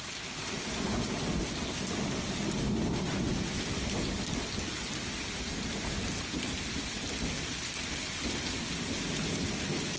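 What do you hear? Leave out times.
Thunder rumbling over steady rain.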